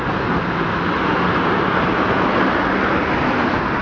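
Hankai Tramway Mo351-type tram car pulling away from its stop, a steady running rumble of the car on the rails mixed with passing road traffic.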